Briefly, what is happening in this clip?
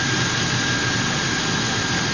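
PNMP-800 PVC pulverizer (disc grinder mill) running: a loud, steady rush of mechanical noise with a constant high whine held throughout.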